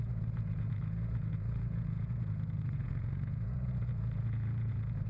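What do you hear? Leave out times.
Personal watercraft engine running steadily, heard from close by on the hull, its low hum holding an even pitch.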